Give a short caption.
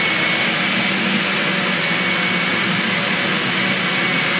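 Three Osterizer kitchen blenders running together at 'whip' speed, a steady motor whir as they churn liquid coolant mixtures.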